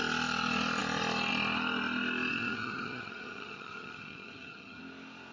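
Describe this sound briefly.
A motor vehicle passes on the road.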